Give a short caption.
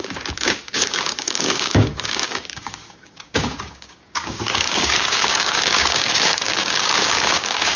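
Clear plastic bag crinkling and rustling as it is worked off a bench power supply.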